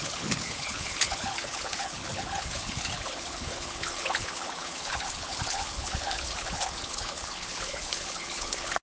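Steady trickle of water in a garden pond, with small splashes and swirls from koi carp spawning among the reeds. The sound stops abruptly near the end.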